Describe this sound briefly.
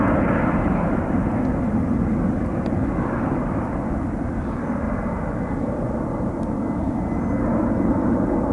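Airbus A319 jet's twin turbofan engines at takeoff thrust, growing louder as it lifts off and passes, with a high whine that glides down in pitch.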